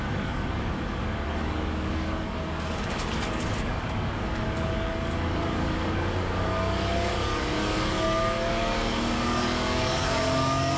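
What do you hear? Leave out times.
BMW E46 M3's S54 straight-six heard from inside the cabin under hard driving.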